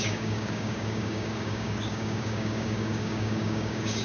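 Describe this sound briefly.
Lovebird chirping in quick, high-pitched clusters of notes, with pauses between the clusters, over a steady low hum.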